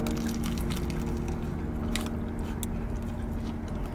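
A person chewing a bite of a spicy chicken sandwich, with sparse faint mouth clicks, over the steady low hum inside a car.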